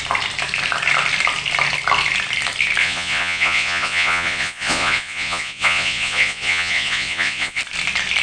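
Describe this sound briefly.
Bay leaves and dried red chillies sizzling in hot mustard oil in a kadai: a steady frying hiss full of fine crackles.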